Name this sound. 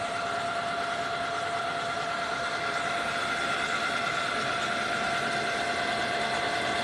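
DTF printer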